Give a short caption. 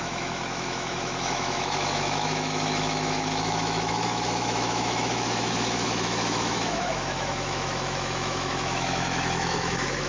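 Diesel engine of a LiuGong backhoe loader running as the machine works, its note stepping up and down several times as it takes load, with a few sharp knocks.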